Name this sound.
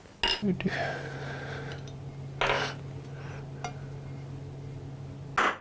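mallet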